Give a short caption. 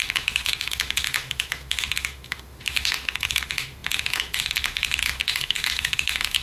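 Continuous typing on a KBDFans Tofu65 2.0 SE mechanical keyboard with Gateron Oil King linear switches and Cherry-profile PBT keycaps: a dense, unbroken run of keystrokes.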